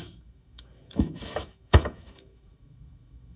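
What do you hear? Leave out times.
Parts of a Stanley egg beater hand drill being handled and fitted together: scattered metal clicks and taps with short stretches of rubbing.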